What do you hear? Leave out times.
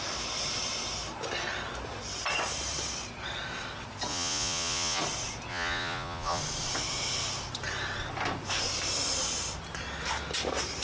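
A stainless steel tube being worked into the Shopsmith's headstock by hand.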